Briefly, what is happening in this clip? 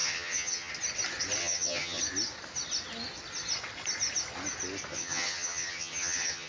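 A chorus of small birds chirping in quick, repeated short high notes, with faint voices now and then.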